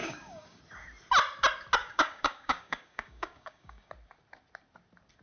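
A woman laughing hard: a long run of short ha-ha bursts, about four a second, loudest at first and trailing off, with a louder burst again near the end.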